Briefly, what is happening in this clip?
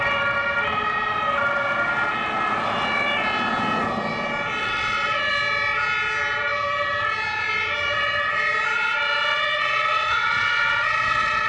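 Several fire-service vehicles driving on an emergency run with their two-tone sirens sounding, each stepping back and forth between a high and a low note. The sirens overlap out of step with one another.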